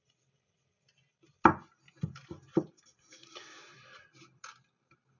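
Handling noise as a tablet is picked up and moved over a desk: one sharp knock, then a few lighter knocks in quick succession, a brief soft scraping rustle and a small click.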